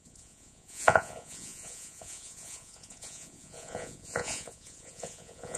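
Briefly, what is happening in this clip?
Stone muller knocked and rolled on a flat stone grinding slab (sil-batta).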